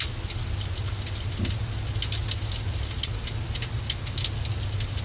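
Oyster toadfish calling underwater: a low, steady hum like a distant foghorn. Scattered crackles and pops sound over it.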